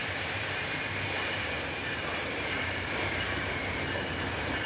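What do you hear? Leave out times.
Amtrak passenger train braking as it pulls into the station, with a shrill squeal of brakes and wheels throughout.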